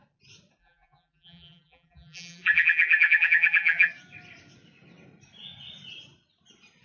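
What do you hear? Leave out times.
Yellow-vented bulbul (trucukan) singing.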